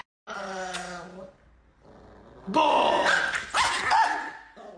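A small dog growling, then barking more loudly past halfway.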